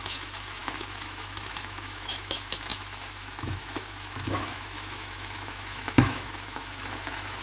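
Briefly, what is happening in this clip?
Spring-roll filling of shredded cabbage, carrot and glass noodles sizzling as it is stir-fried in butter in a nonstick pan, a steady hiss. Now and then a utensil knocks or scrapes against the pan.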